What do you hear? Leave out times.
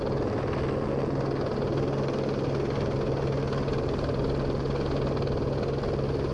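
AS350 single-turbine helicopter hovering close overhead with a load on its long sling line: steady rotor beat over the turbine's running.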